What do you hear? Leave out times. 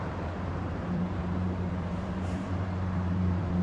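A 2018 Spartan Metro Star / Smeal fire engine's diesel engine runs as the truck pulls out.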